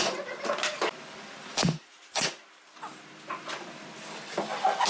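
Several sharp knocks on wood at an irregular pace, the loudest a little under two seconds in.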